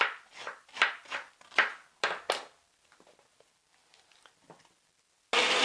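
Chef's knife cutting pineapple on a wooden chopping board: a quick run of about ten short cuts over two and a half seconds, then a pause. Near the end a kitchen mixer grinder starts suddenly and runs loud and steady, blending the pineapple.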